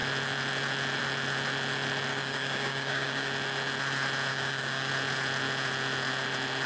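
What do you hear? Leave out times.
Motorcycle engine running at a steady cruising speed on the highway, an even unchanging drone with steady rushing wind and road noise.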